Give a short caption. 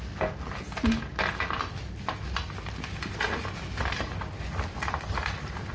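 Thin plastic bag crinkling as it is handled, with small hard pieces of broken slate clicking and clattering onto a steel plate.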